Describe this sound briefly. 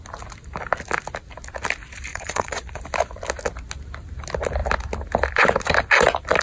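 Hands squeezing and kneading thick Pears soap lather.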